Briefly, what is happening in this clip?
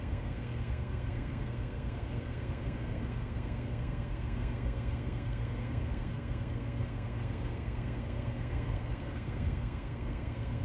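Steady road and engine noise inside a Volkswagen Eurovan's cabin at a constant cruising speed: a low drone with a few steady humming tones over it.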